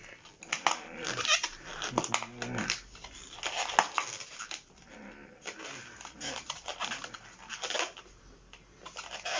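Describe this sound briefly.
Long latex modelling balloon squeaking and hissing on and off as its air is let out at the mouth, shrinking it for a fake balloon-swallowing trick.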